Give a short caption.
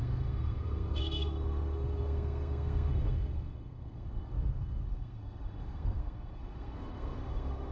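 Yamaha Street Rally motorcycle engine running at road speed, heard from the rider's seat with wind on the microphone.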